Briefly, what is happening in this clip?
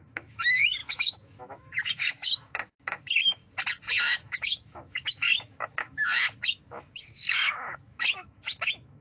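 Javan myna calling nonstop: a fast, unbroken run of harsh squawks, clicks and whistled notes.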